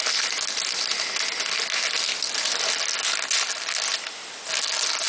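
Thin clear plastic bag crinkling and crackling as a TV remote control is handled and pulled out of it, in irregular bursts of small crackles and clicks, with a brief lull about four seconds in.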